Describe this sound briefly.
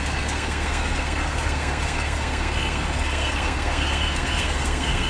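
Diesel engines of heavy construction machines running steadily.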